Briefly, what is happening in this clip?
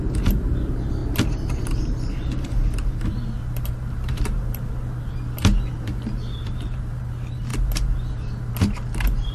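Irregular clicks of a computer mouse and keyboard, a dozen or so scattered sharp taps, over a low steady hum.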